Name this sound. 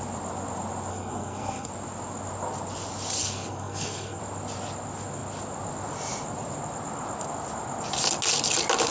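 hula hoop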